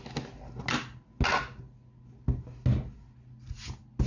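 About six short, sharp taps and knocks on a craft table as a rubber or clear stamp and a paper card are handled for stamping. The loudest knock comes a little before three seconds in, and two of them trail off in a brief rustle of card.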